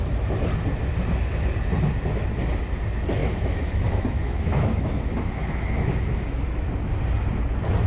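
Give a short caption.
Tokyu Oimachi Line commuter train running at speed, heard from inside the car: a steady rumble of wheels on rail with irregular clacks over rail joints.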